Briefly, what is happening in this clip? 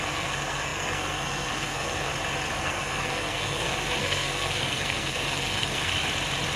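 A steady machine hum, even in level and without distinct events.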